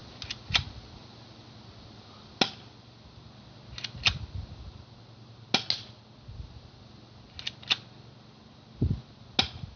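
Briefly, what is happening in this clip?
Airsoft M1911A1 pistol firing single shots.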